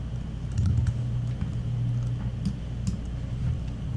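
A few faint, scattered keystrokes and clicks on a computer keyboard and mouse.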